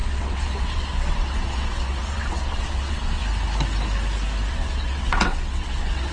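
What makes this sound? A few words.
handling noise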